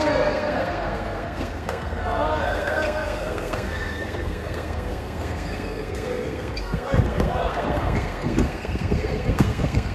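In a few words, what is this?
badminton racket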